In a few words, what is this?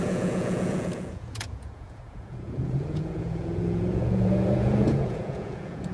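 truck exhaust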